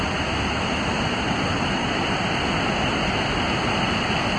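Whitewater of Crystal Rapid on the Colorado River, a loud, steady rush of crashing waves.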